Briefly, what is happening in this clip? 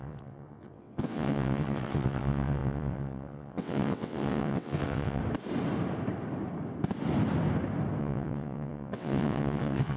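Aerial firework shells bursting overhead.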